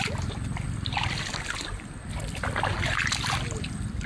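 Bare feet squelching in soft, wet mangrove mud: several steps, the loudest about three seconds in, with small wet clicks and pops in between.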